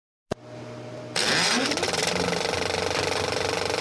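An engine starting: a faint hum, then a sudden loud catch about a third of the way in with a rising pitch, settling into a steady rapid beat of about ten pulses a second.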